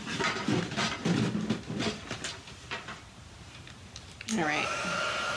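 Embossing heat tool switched on with a click about four and a half seconds in, then running steadily: a fan whir with a high whine that rises briefly as it spins up and then holds.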